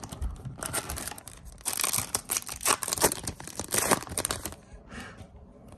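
Yu-Gi-Oh foil booster pack wrapper being torn open and crinkled, a run of rustling tears lasting about four seconds.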